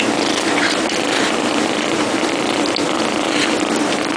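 A kitten making a steady purring noise while she eats, with small clicks of chewing over it; a sharp click about three seconds in and a louder one near the end.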